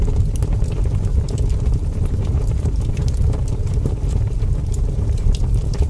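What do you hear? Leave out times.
Steady low rumble with faint scattered crackles and ticks.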